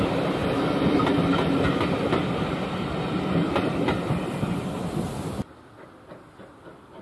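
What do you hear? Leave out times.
Passenger coaches of a heritage train rolling past, their wheels clicking in a fast, even rhythm over the rail joints.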